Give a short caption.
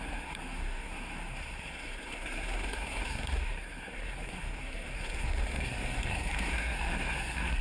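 Go-kart motor running at speed on a track, its pitch rising and falling again and again as the kart speeds up on the straights and slows for the corners. Wind and vibration buffet the kart-mounted camera's microphone with a deep rumble.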